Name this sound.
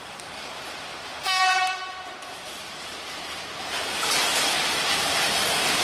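train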